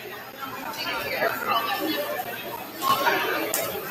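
Indistinct chatter of several people talking in a gymnasium, no words clear.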